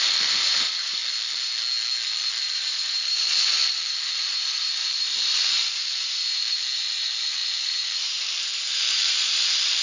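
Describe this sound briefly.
Power wire wheel spinning against the steel of a railroad-track anvil, scouring it clean before welding.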